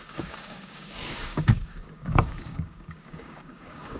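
Rain and wind on a parked car, heard from inside the cabin: a steady hiss of rain that swells about a second in, with a couple of sharp taps.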